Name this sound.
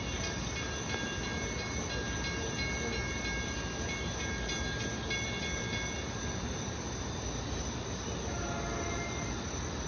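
train horn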